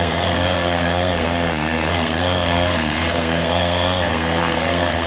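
CY80 mini tiller's 78.5 cc air-cooled two-stroke engine running steadily under load while the tines work the soil. Its note wavers slightly up and down.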